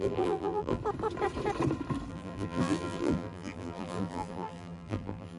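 Blue plastic lid being fitted onto a white plastic chicken waterer: scattered knocks and clicks of plastic on plastic, the sharpest about three seconds in.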